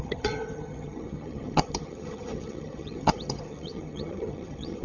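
Baby chick peeping in short, high chirps, several scattered through the second half. Two sharp clicks, about a second and a half apart, are the loudest sounds.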